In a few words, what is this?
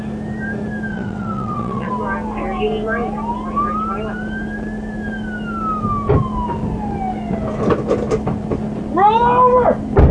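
police siren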